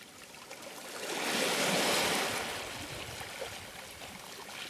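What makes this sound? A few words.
ocean waves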